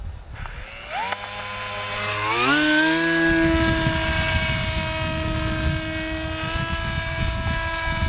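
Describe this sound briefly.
Electric motor and propeller of a large RC foam plane whining.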